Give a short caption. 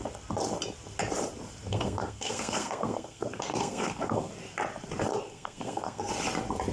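A perforated metal slotted spoon scraping and clinking against an aluminium pot as fried dough sweets are tossed in sugar syrup.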